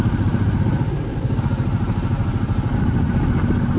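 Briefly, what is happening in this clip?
Motorcycle engine running at a steady speed, a loud fast even pulsing that cuts in abruptly.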